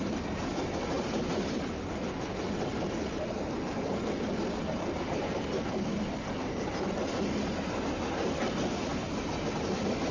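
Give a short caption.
A long string of empty open-top coal wagons rolling past: steel wheels on the rails make a loud, steady, unbroken running noise.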